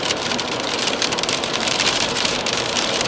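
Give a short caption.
Rain pattering on the windscreen and roof of a moving car, heard from inside the cabin, over the hiss of tyres on the wet road.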